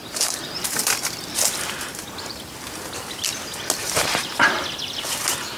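Footsteps through dry brush: about seven sharp, irregular cracks of dry twigs and reed stalks snapping underfoot, with a brief rustle of brushing through dry reeds about four seconds in.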